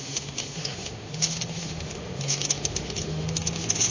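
Low steady hum inside a car's cabin, with scattered light clicks and rustles of handling.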